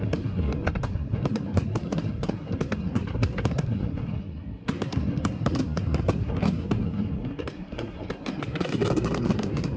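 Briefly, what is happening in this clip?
Aerial fireworks display.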